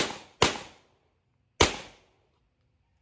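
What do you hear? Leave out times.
Pistol shots.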